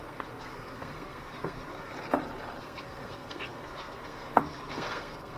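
Wooden spatula stirring thick tomato sauce in a stainless steel skillet: soft squishing and scraping, with two sharp knocks of the spatula against the pan, the first a little past two seconds in and the second about four and a half seconds in.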